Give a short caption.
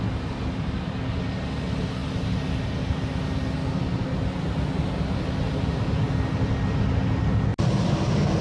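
Jet airliner's engines running as it taxis on the apron, a steady rumble and hiss with a faint whine, growing louder as it approaches.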